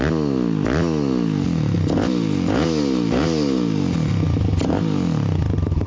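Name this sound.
pit bike engine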